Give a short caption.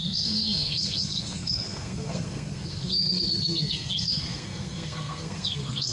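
Male Blue-and-white Flycatcher singing.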